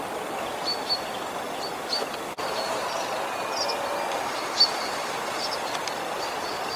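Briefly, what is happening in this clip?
Small birds chirping in short, scattered calls over a steady outdoor hiss.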